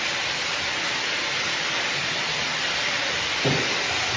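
Steady loud hiss of industrial kitchen machinery, with a short knock about three and a half seconds in as a steel food container is shifted.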